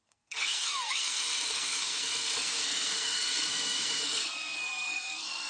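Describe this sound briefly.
Cordless drill driving a 19 mm hole saw through the caravan floor.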